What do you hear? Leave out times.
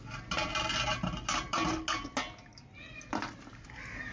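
Clay cooking pot being upturned onto a steel platter: its rim scrapes and knocks on the steel in a run of clinks and short squeaks.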